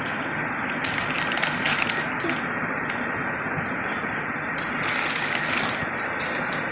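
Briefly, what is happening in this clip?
Crinkling and clicking of a clear plastic bag of wrapped toffees being handled, over a steady background hiss.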